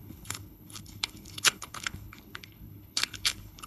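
Lavender glossy slime being squeezed and stretched in the hands, giving irregular sticky crackles and pops, the sharpest about one and a half seconds in.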